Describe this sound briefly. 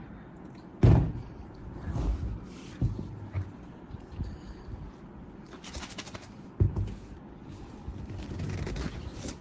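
Plastic snack jar handled on a wooden table.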